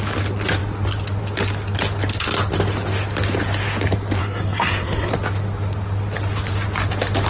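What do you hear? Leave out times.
A taped brown paper parcel being slit with a utility knife and torn open by hand: irregular rips, crinkling and rustling of the paper wrapping. A steady low hum runs underneath.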